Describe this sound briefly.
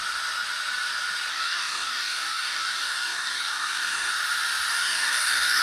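Model train running on the layout track.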